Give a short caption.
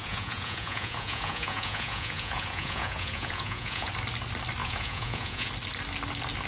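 Coated chicken pieces deep-frying in hot oil: a steady sizzle with dense crackling, while the golden-brown pieces are lifted out with a wire skimmer.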